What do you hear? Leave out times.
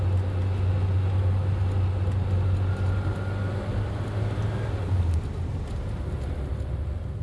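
Steady low drone and road noise of a moving van heard from inside the cabin.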